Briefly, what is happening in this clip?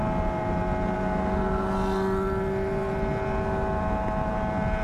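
Yamaha Fazer 600 (FZ6) inline-four with a straight-pipe exhaust running at cruising speed.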